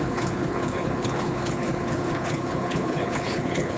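Belt-driven antique cotton gin machinery running empty: a steady mechanical clatter of rapid clicks over a hum with several held tones.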